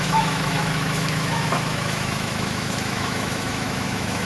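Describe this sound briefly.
Mitsubishi forklift's engine running steadily as it manoeuvres.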